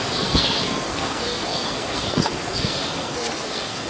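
A few knocks of footsteps on a motorhome's metal checker-plate roof, with a bird chirping repeatedly behind them.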